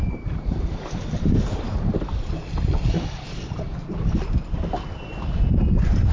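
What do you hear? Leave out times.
Gusts of wind buffeting the microphone on an open boat, coming in uneven surges, with a faint thin high whine now and then.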